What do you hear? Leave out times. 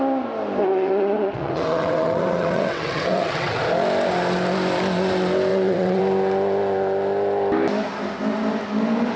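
Ford Escort Mk1 rally cars' four-cylinder engines revving hard on a gravel stage, the pitch climbing and dropping again and again through gear changes, with tyre noise on the loose surface. Three passes in turn.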